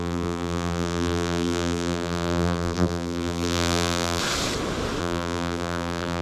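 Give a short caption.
Ocean surf surging and washing against the rocks, with wind buffeting the microphone.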